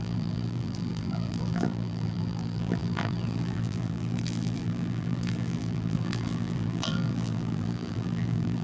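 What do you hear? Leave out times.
Hands pulling apart a red bell pepper and stripping leaves off fresh herb sprigs: a few short sharp snaps of pepper flesh and stems scattered through, over a steady low background hum with a faint high pulse repeating at an even pace.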